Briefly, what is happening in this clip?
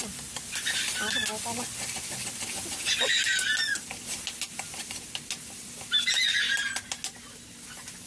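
Metal ladle clicking and scraping against a steel wok as corned beef is stirred and fried, with a light sizzle.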